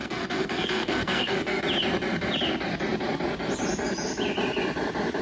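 Bird chirping: four short chirps about half a second apart, then two longer calls, the first higher, over a steady background hiss.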